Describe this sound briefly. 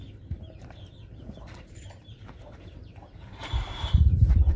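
Outdoor village ambience of birds: many small birds chirping, with cooing pigeons or doves.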